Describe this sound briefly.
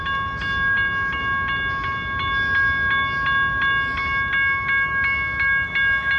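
A train passing, a steady low noise, with a high ringing of several steady tones over it that pulses quickly and evenly.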